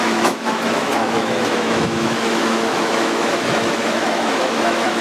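Kawasaki R-143 subway car running, a loud steady wheel-and-rail noise with the tones of its Bombardier MITRAC traction motors and bearings over it. A short click comes about half a second in.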